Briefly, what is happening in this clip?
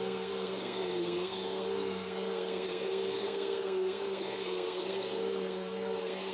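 Bagless upright vacuum cleaner running steadily with a high motor whine.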